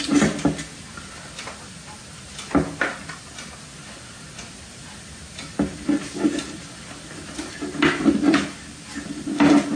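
Scattered light clicks and taps of a power-chair joystick controller's plastic shell and wiring being handled during reassembly, in a few short clusters with quiet between.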